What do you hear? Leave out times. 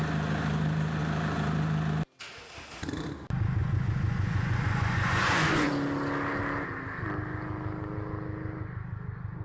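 Opel Astra G 2.0 DTI four-cylinder turbodiesel idling through a straight-pipe exhaust.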